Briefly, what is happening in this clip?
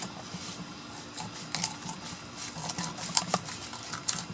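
Fillet knife cutting a scales-on yellowtail snapper on a wooden table.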